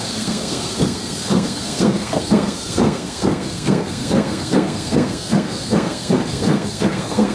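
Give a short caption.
BR Standard Class 4 2-6-4 tank steam locomotive running along the line, with steam hiss and rail clatter.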